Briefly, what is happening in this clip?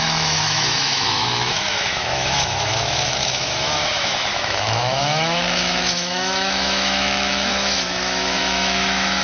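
Gas-powered brush cutters running while cutting brush, their engine note rising and falling again and again as the throttle is opened and eased off.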